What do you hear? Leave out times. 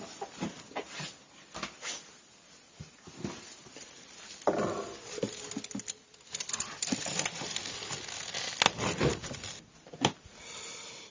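Chickens clucking, with knocks and rustling as boards and nest-box material are handled while eggs are collected.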